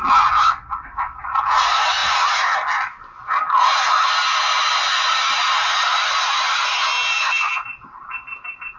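Recorded screaming played back through a small handheld device's speaker: loud, harsh and thin, in a few short bursts and then one long stretch of about four seconds, followed near the end by a quick run of short pulses.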